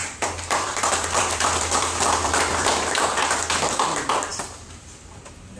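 Small audience applauding, a dense patter of hand claps that dies away about four and a half seconds in.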